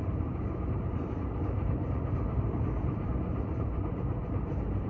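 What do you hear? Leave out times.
A tram running along its track, heard from inside the passenger car: a loud, steady running noise of wheels on rails.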